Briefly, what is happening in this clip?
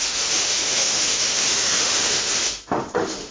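Plastic packing wrap rustling and crinkling while a compressor's power cord is pulled out of its packing.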